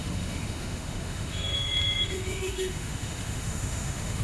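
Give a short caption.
City road traffic: a steady low rumble of engines and tyres.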